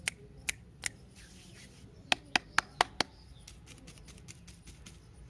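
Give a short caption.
Lollipop candy wrapper being handled and torn open by hand: sharp clicks and crinkles.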